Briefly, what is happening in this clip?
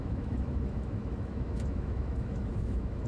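Steady road and engine rumble heard from inside a moving car's cabin on a highway, mostly deep tyre and engine noise.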